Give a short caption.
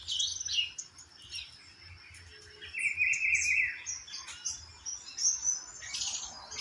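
Wild birds chirping.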